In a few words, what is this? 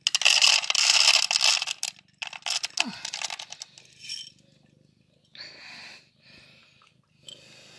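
cat food bowl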